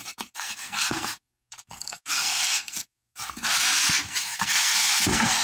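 Styrofoam packing insert being worked out of a cardboard box by hand, rubbing and scraping against the cardboard in short bursts. From about halfway it turns into a longer, louder stretch of scraping, with a couple of knocks near the end.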